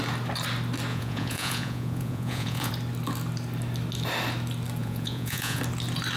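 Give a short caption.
Close-up eating sounds: biting and chewing chicken wings, with irregular sharp mouth clicks throughout, over a steady low hum.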